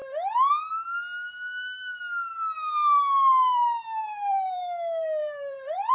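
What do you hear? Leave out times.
Police siren wailing in a slow repeating cycle.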